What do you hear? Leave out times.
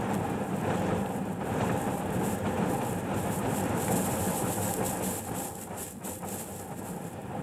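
Strong wind buffeting a truck, heard from inside the cab.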